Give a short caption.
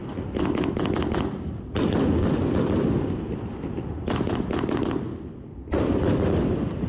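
A 100-shot Midnight Caller consumer firework cake firing.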